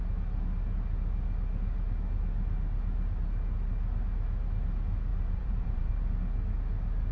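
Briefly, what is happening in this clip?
Steady low hum and rumble with hiss and a faint high whine, unchanging throughout: background noise on the recording's microphone.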